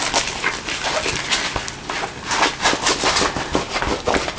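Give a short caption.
Soft, irregular rustling and small crackles of a diamond painting canvas being handled and rolled up by hand.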